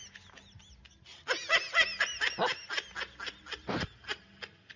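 A person laughing in quick, rhythmic bursts, loudest from about one and a half seconds in, with some higher giggling before.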